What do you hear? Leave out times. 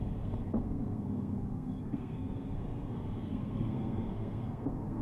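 Tesla Model S 85 drive unit running at about 30 km/h, heard inside the cabin over steady road rumble: a whine of several high tones that drift slightly in pitch, the "circle saw" drive unit noise.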